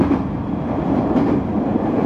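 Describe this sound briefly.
JR East 209 series 2100-subseries electric train running between stations: a steady rumble of wheels on rail, with occasional clicks as the wheels pass over rail joints.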